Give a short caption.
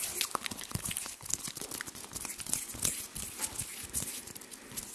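Close-miked ASMR mouth and hand sounds.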